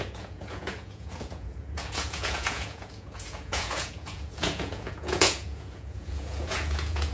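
A clear plastic storage box being handled: the lid is lifted off and pressed back on, and the plastic food packets inside crinkle. The result is a string of clicks, knocks and rustles over a low steady hum.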